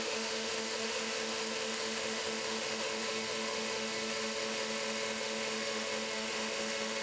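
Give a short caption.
KitchenAid Heavy Duty stand mixer running with a steady, even motor hum, its wire whisk beating egg whites into meringue while caster sugar is added.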